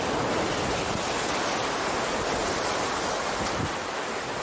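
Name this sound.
ocean waves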